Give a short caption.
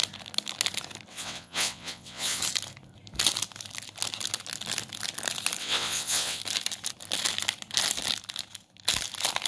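Shiny plastic cake wrapper crinkling as it is handled and torn open.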